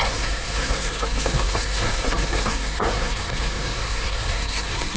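Minced beef and pork frying gently in a pan, with a low sizzle, while a wooden spoon stirs it: scattered scrapes and taps of the spoon against the pan, one sharper tap about three seconds in.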